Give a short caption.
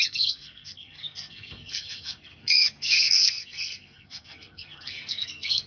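Rosy-faced lovebirds chirping and chattering.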